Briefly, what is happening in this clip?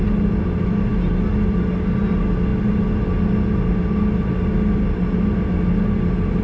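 Steady drone inside the cabin of a Bombardier CRJ-200 standing on the ramp: a continuous low rumble with several steady humming tones, unchanging throughout.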